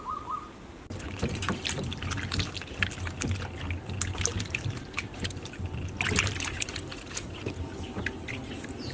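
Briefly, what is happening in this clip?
Vegetables being rinsed in water.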